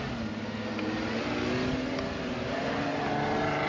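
Four-wheel-drive vehicle's engine revving as it drives up a soft sand dune track, its pitch rising and falling with the throttle and climbing near the end, over the rush of tyres in sand.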